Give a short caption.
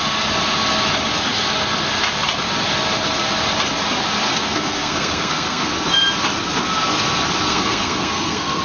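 A John Deere tractor running with a large square baler and wrapper in tow, giving a steady, dense mechanical noise.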